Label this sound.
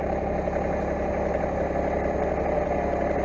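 tractor engine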